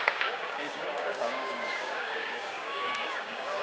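A starting pistol fires one sharp shot that opens the race, and a short echo follows. Spectators then talk and call out over crowd noise.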